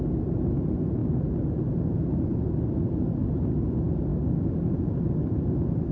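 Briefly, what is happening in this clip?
Steady low drone inside the cabin of a Boeing 737-700 in flight: engine and airflow noise, unchanging throughout.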